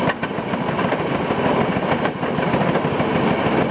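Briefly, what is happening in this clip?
Railroad motorcar (speeder) engine running steadily at cruising speed, a rapid putt-putt of exhaust firing.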